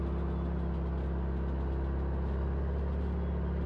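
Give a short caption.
Diesel engine of a heavy logging machine running steadily, heard from the operator's seat.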